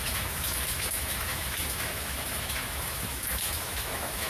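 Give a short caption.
Thunderstorm rain falling steadily, with many sharp ticks of single drops striking close by. Two long, low rolls of thunder run through it.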